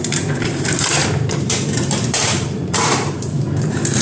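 Aluminium foil crinkling as it is peeled off clay cups, in several short separate crackles.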